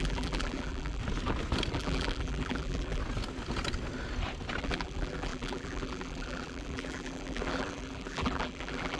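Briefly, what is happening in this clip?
Mountain bike ridden along a dirt trail: a steady low rumble of wind and tyres, with frequent knocks and rattles from the bike over rough ground.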